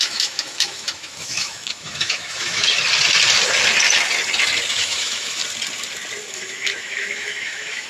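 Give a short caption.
Lego train running on plastic track: a rattling clatter of wheels and gears with a faint hum, swelling louder several times and fading between as the train passes near and away.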